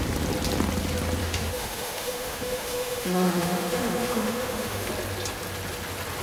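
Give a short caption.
Rain falling steadily.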